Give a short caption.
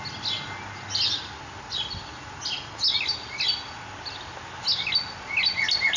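Male northern cardinal singing.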